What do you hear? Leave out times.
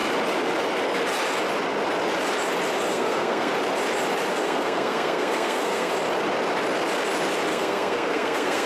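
R160 subway train pulling into an underground station, heard from the platform: a loud, steady rumble of steel wheels on rail with clickety-clack from the rail joints.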